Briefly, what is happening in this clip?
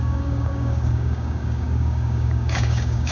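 A steady low hum.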